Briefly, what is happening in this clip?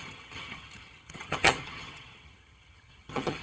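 Metal bonnet prop rod being handled and set into its hole under the raised bonnet.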